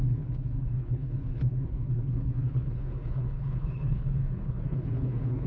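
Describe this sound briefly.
Steady low rumble of a car and city traffic heard from inside the cabin with the sunroof open, with a couple of faint clicks.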